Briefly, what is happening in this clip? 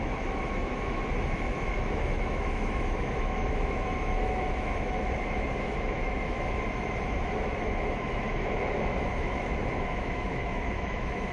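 Interior running noise of a Madrid Metro 5000-series (4th subseries, CAF) car travelling at speed through a tunnel: a steady rumble of wheels on rail, with a steady high whine on top.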